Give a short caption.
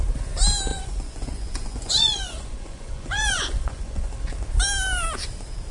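Young kitten mewing.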